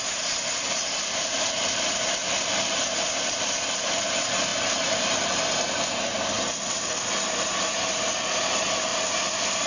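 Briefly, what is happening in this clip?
Band sawmill running steadily, its motor and blade going as the saw cuts through rambutan wood.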